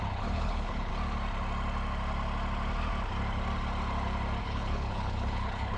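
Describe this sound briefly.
Triumph Tiger 800's three-cylinder engine idling steadily at low revs.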